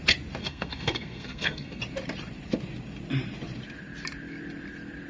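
Scattered sharp clicks and light knocks of hard plastic as hands fit an LED projector headlight bulb into a car's headlight housing. A faint steady hum comes in about four seconds in.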